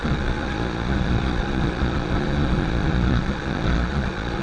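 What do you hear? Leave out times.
Motorboat engine running steadily under way, with wind buffeting the microphone and water rushing past the hull.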